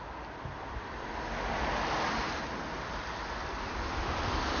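Passing traffic on a wet road: the tyre hiss of a car swells to a peak about two seconds in and fades, over a steady low rumble.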